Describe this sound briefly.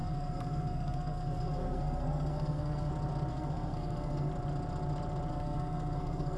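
MAN Lion's City NL 283 city bus, heard from inside.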